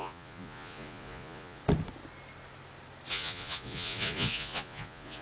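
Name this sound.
paper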